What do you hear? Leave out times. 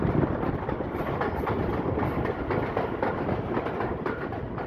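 Passenger train running at speed on a branch line, heard from the carriage doorway: a steady rumble of wheels on rails with a fast, uneven clatter over the rail joints.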